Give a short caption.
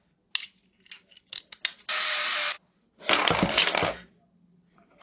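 Clicks and clinks of steel pot magnets, screws and 3D-printed plastic holders being handled and fitted together by hand.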